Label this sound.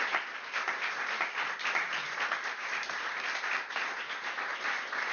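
applause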